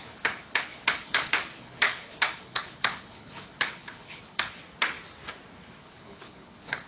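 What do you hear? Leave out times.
Chalk writing on a blackboard: quick clusters of sharp taps and clicks as each word and symbol is written, with short pauses between the clusters.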